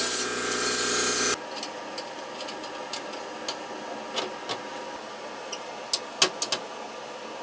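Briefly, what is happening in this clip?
Angle grinder with a sanding disc running against a steel square tube.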